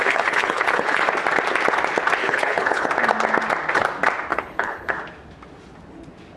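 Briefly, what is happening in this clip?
Audience applauding a dance performance.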